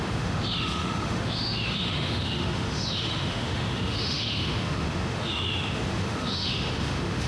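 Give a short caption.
Woodland songbirds chirping.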